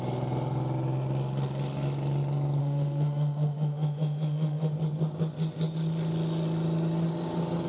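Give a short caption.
Turbocharged diesel engine of a John Deere Super Stock pulling tractor running steadily at the line.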